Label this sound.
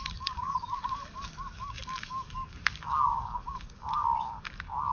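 bird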